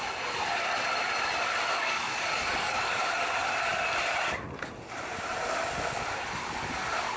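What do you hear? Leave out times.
Bull float swishing and scraping over a freshly poured wet concrete slab in long strokes.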